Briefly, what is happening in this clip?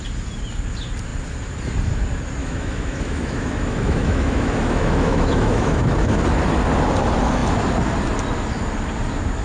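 European starlings feeding and giving short, scattered chirps.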